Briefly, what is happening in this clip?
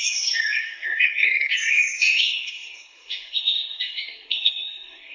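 Songbirds singing: rapid, varied high-pitched phrases and trills, one after another.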